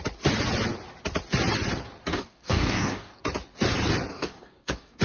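ZU-23-2 twin 23 mm anti-aircraft autocannon firing a string of short bursts, about one burst a second.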